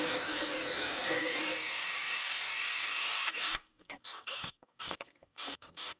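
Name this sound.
drill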